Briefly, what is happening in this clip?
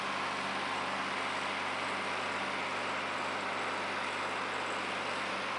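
Schlüter 1500 TVL tractor's diesel engine running steadily under load while it drives a Farmax spading machine digging the soil for deep loosening.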